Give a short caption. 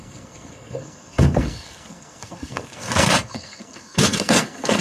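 Knocks and thuds of gear being handled on an aluminium boat, with an underfloor hatch being worked.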